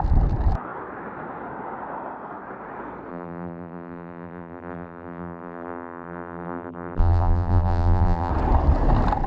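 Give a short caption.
Wind buffeting the microphone of a bike-mounted camera, with steady road and tyre noise from riding.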